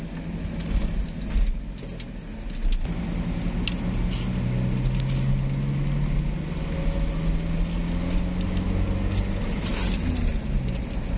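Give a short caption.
Car engine and road noise heard from inside the cabin as the car pulls away and accelerates.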